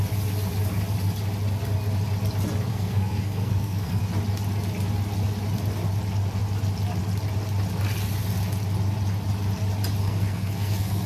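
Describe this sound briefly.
Breaded chicken cutlets deep-frying in a vat of hot oil: a steady sizzling hiss with a few sharp clicks, over a constant low hum.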